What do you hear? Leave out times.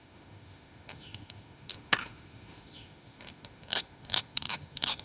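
Plastic toy fruit and vegetable pieces and a plastic toy knife clicking and tapping against each other and a plastic cutting board, in irregular clusters of sharp clicks, with short rasps as velcro-joined toy halves are cut or pulled apart.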